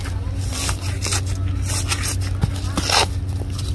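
Gritty potting mix with perlite sliding and scraping out of a plastic nursery pot into another pot, in a few short rustling pours, the loudest about three seconds in. A steady low hum runs underneath.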